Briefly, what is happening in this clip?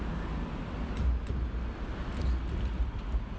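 Steady road traffic from cars and a bus crossing a road bridge, a continuous rumble with low engine tones.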